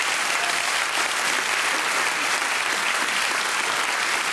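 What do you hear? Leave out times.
Studio audience applauding steadily, with some laughter mixed in.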